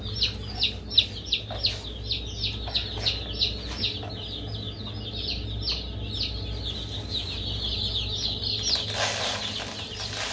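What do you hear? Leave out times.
Baby chicks peeping nonstop: many short, high peeps that fall in pitch.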